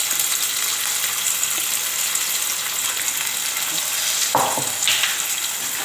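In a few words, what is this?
frying pan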